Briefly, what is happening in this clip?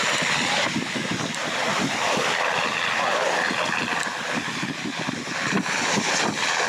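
A steam locomotive approaching with its train, heard from a distance as a steady rush, with wind buffeting the microphone in irregular low thumps.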